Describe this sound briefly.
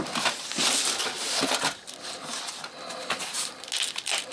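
Crinkling and rustling of a stab-vest panel's fabric cover being handled and opened by hand.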